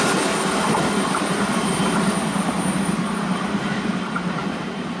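205-series electric commuter train running past and receding, its wheel and rail noise fading steadily, with a few rail-joint clicks near the start.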